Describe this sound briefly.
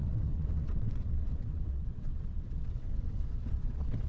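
Car driving slowly over a rough, potholed gravel road.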